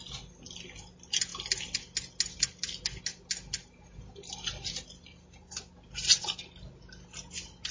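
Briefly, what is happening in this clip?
Close-up eating sounds of a person chewing a burrito: irregular wet smacks and mouth clicks.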